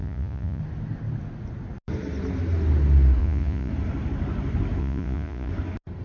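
Street traffic: cars running by with a steady low rumble, loudest about two and a half seconds in. The sound cuts out briefly twice.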